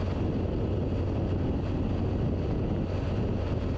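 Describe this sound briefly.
Phantom ultralight aircraft's engine running steadily in cruise, a constant low drone, with wind rushing over the tail-mounted camera's microphone.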